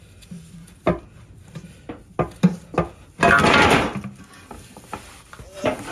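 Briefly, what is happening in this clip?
Metal tools and parts clinking and knocking under a car as the oil pan is unbolted and worked loose.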